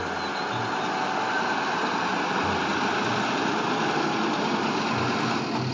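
Truck engine running steadily, a dense rushing noise with a low hum that swells and drops several times.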